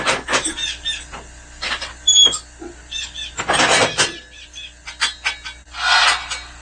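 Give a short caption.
Scattered metal clinks and knocks with a few short squeaks as a steel three-point hitch receiver drawbar is worked onto the tractor's lower lift-arm pins.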